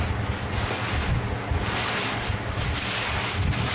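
Crumpled white packing stuffing rustling and crinkling as it is pulled out of a new handbag, the crinkling loudest in the second half.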